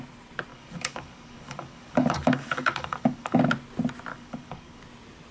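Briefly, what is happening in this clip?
Hard plastic clicks and taps as a Play-Doh tooth mold is handled and pressed onto the dough on the plastic dentist playset: a few single knocks.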